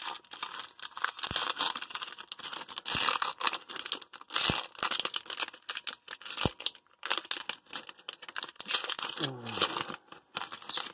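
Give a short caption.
A foil trading-card pack wrapper from 2003 Donruss Diamond Kings being torn open by hand, in repeated rips and crinkling.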